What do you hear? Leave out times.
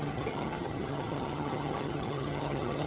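Motorized rail trolley running steadily along narrow-gauge track: an even engine drone mixed with the noise of its wheels rolling on the rails.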